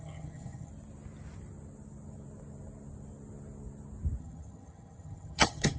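A Mathews Phase 4 compound bow set at 70 pounds shooting an arrow, with a sharp snap of the string released near the end, followed a split second later by a second sharp crack as the arrow strikes the target. A dull bump comes a little earlier.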